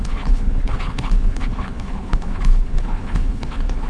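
Stylus writing on a tablet screen: a faint run of light, irregular taps and short scratches as words are handwritten.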